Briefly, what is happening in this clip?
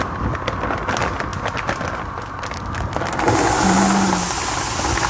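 Frozen mixed vegetables going into hot oil in a pot: scattered clicks and crackles.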